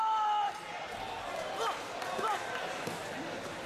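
A young martial artist's drawn-out kiai shout, one steady held cry that falls off and ends under a second in. It is followed by a couple of short sharp cries or squeaks and a single thump on the mat, and a second long shout begins right at the end.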